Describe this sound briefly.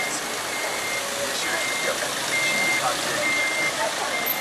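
Audible pedestrian crossing signal beeping.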